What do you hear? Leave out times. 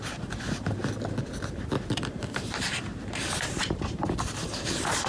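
A page of a hardcover picture book being turned by hand.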